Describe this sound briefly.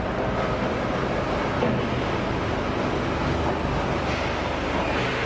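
Construction site train running through a segment-lined tunnel tube.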